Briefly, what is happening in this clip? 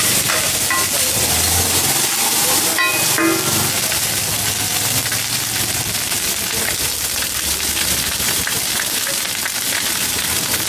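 Rice, egg and masala sizzling on a large flat metal griddle, with a metal spatula scraping and tapping across the griddle as the pulao is stirred and chopped: a steady hiss dotted with many small clicks.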